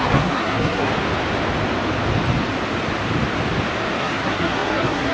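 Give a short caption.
Wind buffeting the microphone over a steady wash of surf breaking on a beach.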